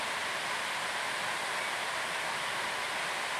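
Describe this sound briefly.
A steady, even rushing noise that does not change in level or character.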